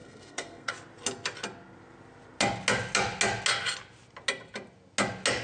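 Hammer tapping a punch, metal on metal, to drive out the retaining clip of a rear brake line. A few single sharp taps come first, then two quick runs of blows.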